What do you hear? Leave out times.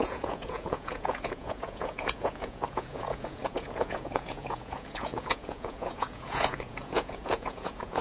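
Close-miked biting and chewing of a ring-shaped sausage, a steady run of short sharp mouth clicks.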